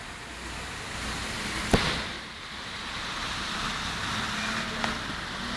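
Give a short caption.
Cars driving through floodwater, their tyres spraying and hissing steadily through the standing water.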